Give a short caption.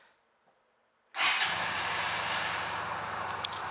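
A few light clicks.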